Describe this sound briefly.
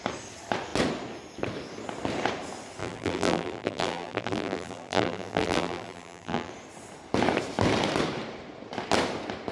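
Fireworks going off nonstop: rockets and aerial shells bursting, along with firecrackers, in a dense run of bangs one after another with no let-up.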